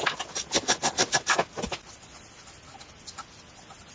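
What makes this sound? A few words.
ratchet wrench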